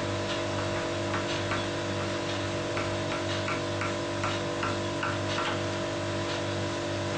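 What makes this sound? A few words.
paper handling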